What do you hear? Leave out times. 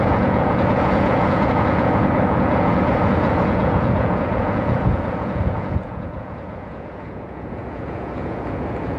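British Rail diesel locomotive engine running.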